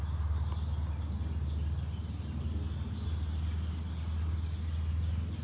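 Evening outdoor ambience: a steady low rumble with faint birds chirping now and then.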